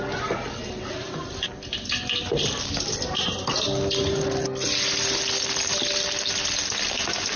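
Fat sizzling in a steel wok while a wooden spatula stirs and scrapes against the pan. About four and a half seconds in, a louder, denser sizzle sets in as sliced shallots fry in the fat.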